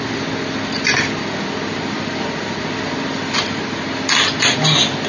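Steel spoon and knife clinking and scraping against stainless-steel plates as roasted brinjals are stuffed with masala. There is a short clatter about a second in and a run of sharper clinks near the end, over a low steady hum.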